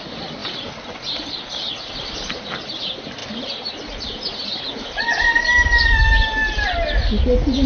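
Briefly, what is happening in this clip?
Small birds chirping throughout.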